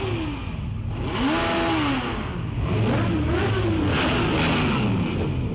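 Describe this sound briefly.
Motorcycle engines revving up and falling back several times, over steady road and wind rush, heard from a helmet camera on a moving motorcycle.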